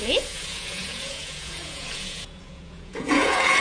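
Chicken and potato masala sizzling in a clay pot on a gas burner, a steady hiss. It drops away briefly a little after the middle and returns louder near the end.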